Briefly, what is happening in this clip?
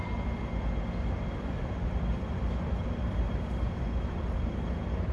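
Steady low rumble of city traffic and a stopped Hong Kong double-decker tram, with a faint steady hum, heard from the tram's upper deck.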